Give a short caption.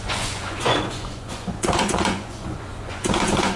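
Pneumatic battery spot welder firing repeatedly as metal connecting strips are welded onto a pack of cylindrical lithium cells.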